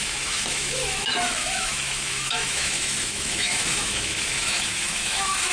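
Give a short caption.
Shrimp, corn, long beans and carrot sizzling steadily as they are stir-fried in a wok, the spatula scraping through the food, with three sharp knocks of the spatula against the pan.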